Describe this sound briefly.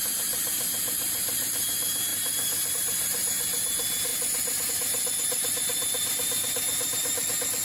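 Baumatic washer dryer spinning a load of rags: a steady motor hum and cabinet vibration.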